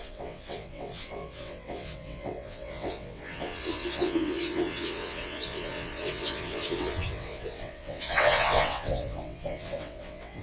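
Short strokes of a Mühle Rocca safety razor scraping lathered stubble, then a tap running for about four seconds, plausibly to rinse the razor, with a second shorter splash of water near the end.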